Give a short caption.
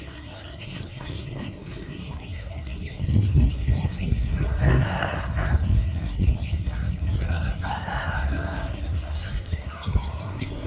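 Young chickens clucking and calling as they peck at feed.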